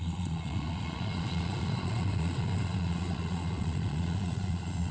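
Airplane engines running close by: a steady deep rumble with a faint high whine, swelling up right at the start and then holding.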